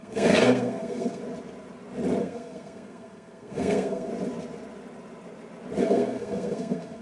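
2018 Chevrolet Camaro SS's 6.2-litre V8 revved four times in park, with its exhaust sound in Sport mode. Each rev climbs quickly in pitch and falls back to idle, and the first is the loudest.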